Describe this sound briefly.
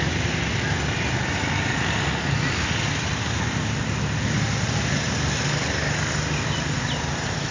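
Steady low outdoor rumble of road traffic mixed with wind on the microphone.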